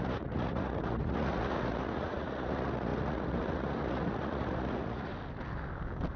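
Wind buffeting the microphone of a Mobius action camera on a moving bicycle: a loud, uneven low rumble with short gusty thumps.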